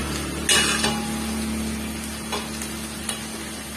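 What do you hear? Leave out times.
Urad dal vadai deep-frying in oil in a steel kadai with a steady faint fizz.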